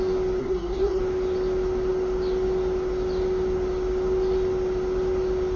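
A steady pure tone held at one unchanging pitch, over faint low background noise.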